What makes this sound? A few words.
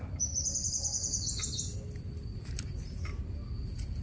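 bird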